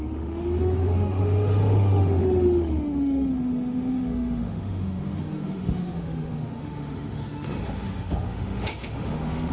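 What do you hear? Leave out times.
Amrep automated side-loader garbage truck.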